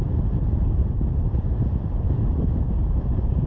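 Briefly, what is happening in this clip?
Steady low rumble of a car driving at road speed: wind buffeting the microphone over tyre and road noise.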